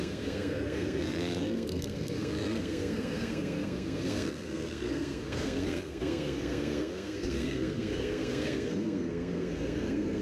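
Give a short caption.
Motocross bike engine heard from its own onboard camera, revving up and down over and over as the rider works the throttle and shifts, with the engines of the surrounding pack running underneath.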